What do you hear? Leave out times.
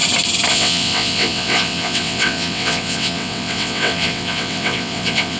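Socket ratchet clicking in irregular runs as the carburetor's two mounting bolts are run down on a Briggs & Stratton Quantum mower engine.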